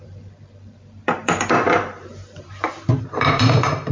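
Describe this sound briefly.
Small glass jars and bowls clinking and knocking against each other and the stone countertop as they are lifted and set down, in four short clusters of clinks.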